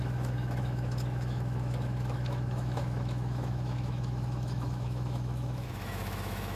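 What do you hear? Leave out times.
Small diesel engine of a Hitachi HM20S-2 mini excavator running steadily.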